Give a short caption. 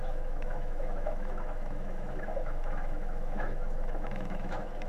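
Sea water sloshing against a small fishing boat's hull over a steady low hum, with a few sharp clicks scattered through.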